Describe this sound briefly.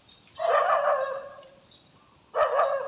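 A dog barking.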